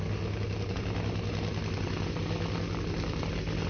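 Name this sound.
race car engine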